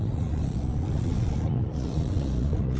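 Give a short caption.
Steady low background hum, with faint rubbing and handling of plastic robot action figures being moved on a table.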